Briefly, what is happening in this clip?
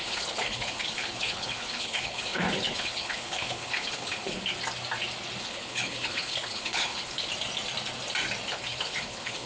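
Food deep-frying in a skillet of hot oil: a steady sizzle with crackles, while a slotted spoon and tongs click against the pan and a wire cooling rack.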